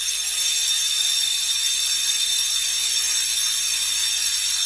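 Industry Nine Torch rear hub freewheeling as the wheel is spun by hand: the freehub pawls ratchet so fast that they make one loud, steady, high-pitched buzz rather than separate clicks.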